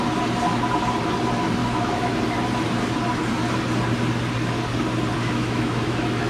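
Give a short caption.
Steady hum of running machinery, with a faint high whine held throughout.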